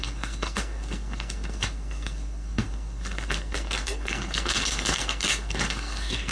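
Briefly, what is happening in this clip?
Plastic blind-bag toy packet crinkling and crackling as it is handled and pulled open by hand.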